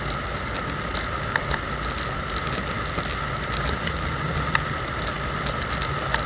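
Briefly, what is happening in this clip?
Motorcycle engine running at a steady road speed, with wind rushing over the microphone.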